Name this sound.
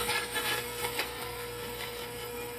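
hand tool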